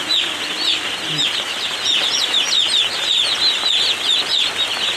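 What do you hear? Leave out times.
A large flock of young chicks peeping all at once: a dense, continuous chorus of short, high, falling cheeps overlapping one another.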